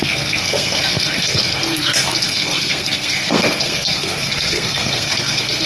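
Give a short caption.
A steady rushing hiss, like running water, with a few sharp clicks and some soft rustling as a person climbs out of a nylon dome tent.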